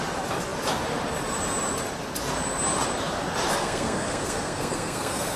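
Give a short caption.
Car assembly-line machinery: a steady mechanical din with scattered clicks and knocks.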